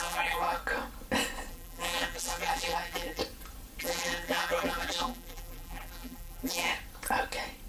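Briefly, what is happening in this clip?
A woman whispering softly in short phrases with brief pauses between them.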